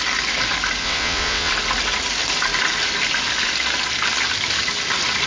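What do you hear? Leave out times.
Meatballs sizzling steadily in hot cooking oil in a nonstick frying pan, with scattered small pops and light knocks of a plastic slotted spoon lifting them out.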